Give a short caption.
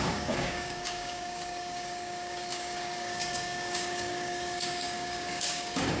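ECO 800A copper extractor running with a steady hum and whine, broken several times at uneven intervals by short sharp metallic clanks as it works on a scrap electric-motor stator to strip out the copper winding.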